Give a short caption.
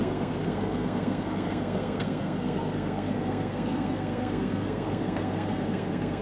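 Aquarium water bubbling and trickling steadily at the surface, with a low hum underneath and a few faint pops.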